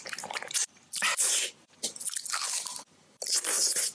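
Close-miked wet mouth sounds of eating: sucking and licking on a hard lollipop, then biting into a soft block of food. The sounds come in loud bursts with brief gaps about one, two and three seconds in.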